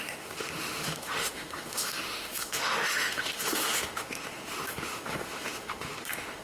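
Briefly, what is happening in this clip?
Close-up eating sounds of a man biting and gnawing tender braised beef off a large beef bone and chewing it, in irregular clicks and wet smears.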